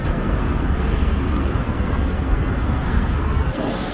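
Street ambience with a steady low rumble of road traffic. The rumble cuts off abruptly near the end, giving way to quieter surroundings.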